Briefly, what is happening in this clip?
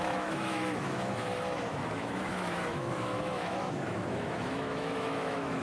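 Several winged dirt-track race car engines running together, their pitch rising and falling over and over as the cars accelerate through the turns and pass by. The sound stays loud, with the engines overlapping the whole time.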